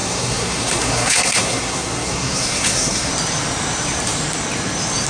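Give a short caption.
Coconut-shell fire burning with a steady hiss and scattered small crackles.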